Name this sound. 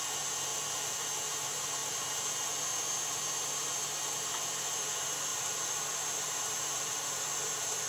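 stand mixer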